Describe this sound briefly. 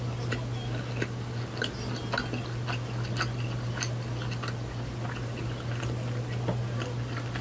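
Close-up chewing of crisp food.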